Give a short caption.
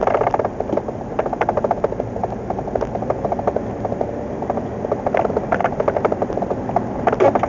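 In-cab sound of a 1987 Ford Ranger pickup with its 2.9 L Cologne V6 driving on the highway: steady engine and road noise with frequent short rattles and knocks from the cab.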